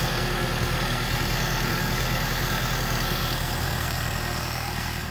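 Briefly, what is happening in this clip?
Takeuchi TB240 mini excavator's diesel engine idling steadily.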